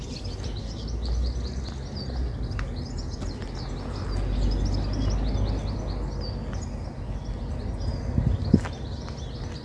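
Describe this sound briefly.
Outdoor ambience: small birds chirping and twittering throughout over a steady low rumble, with a few short thumps.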